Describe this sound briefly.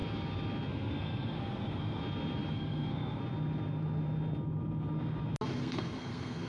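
Turboprop airliner engines and propellers heard from inside the cabin: a steady low drone with a humming tone.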